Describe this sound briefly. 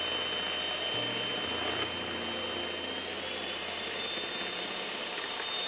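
Panasonic electric hand mixer running steadily, its beaters whisking egg whites into a froth: a constant motor whine over a whirring hiss.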